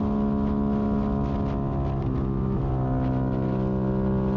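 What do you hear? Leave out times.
Yamaha Y15ZR's single-cylinder 150 cc four-stroke engine running at steady cruising revs while riding, heard from the rider's seat.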